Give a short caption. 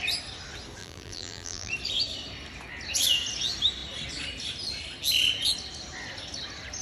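Small birds chirping and calling in short, repeated bursts.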